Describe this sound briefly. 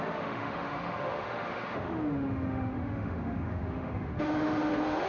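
A dragster's engine heard from on board, in several short spliced clips of runs.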